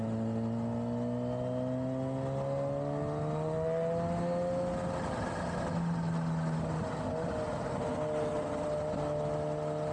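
Supercharged inline-four engine of a Kawasaki Z H2 pulling under steady throttle on the highway, rising slowly in pitch for about five seconds. It eases off with a brief rough patch, then holds a steady cruise, with wind and road noise throughout.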